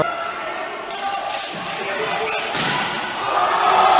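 Indoor volleyball arena ambience between rallies: a ball bouncing on the court floor over the faint murmur of the hall.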